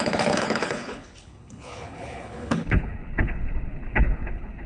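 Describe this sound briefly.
Handheld razor scraper scraping across a hard countertop and popping dried drips off it.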